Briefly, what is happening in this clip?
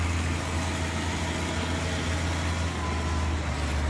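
Allis-Chalmers tractor engine running steadily while it drives a manure spreader through the PTO as a test after a repair.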